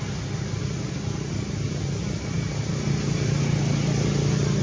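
A steady low engine-like drone with a hiss over it, getting a little louder about three seconds in.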